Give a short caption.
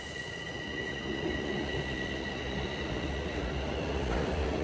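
Toronto Rocket subway train pulling out of the station.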